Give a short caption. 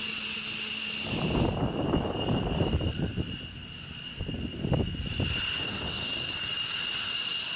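F-15 Eagle twin turbofan engines running on the ground, a high steady whine over a rushing noise. The sound comes in several short clips that change abruptly.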